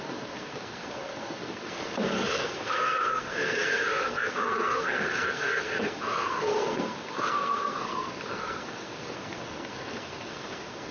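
Soft, breathy whistling under the breath: a few wavering notes that step up and down in pitch for about six seconds, starting just after a light click about one and a half seconds in.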